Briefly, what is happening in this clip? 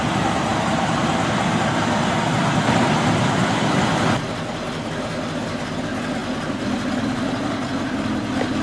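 A 1973 Ford Mustang's 351 cubic inch V8 running through its dual exhaust.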